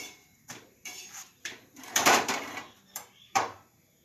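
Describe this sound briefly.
Kitchen clatter of rotis being made on a gas stove: steel tongs and utensils clicking and knocking against the griddle and dishes. Sharp irregular knocks throughout.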